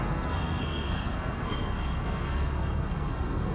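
Busy city road traffic: vehicle engines and tyres in a steady, dense rumble.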